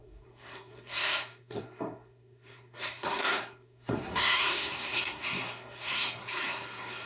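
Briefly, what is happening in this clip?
Hand plane taking shavings along the edge of a pine board. After a few scattered scrapes.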